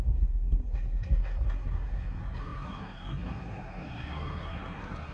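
Heavy bass from a car audio system's subwoofers, with parked cars' alarms going off from about two and a half seconds in: several wailing siren tones rising and falling over each other, set off by the bass.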